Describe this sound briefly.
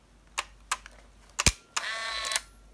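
Olympus Trip AF 60 compact 35mm film camera being handled and operated: scattered sharp clicks of its controls and body.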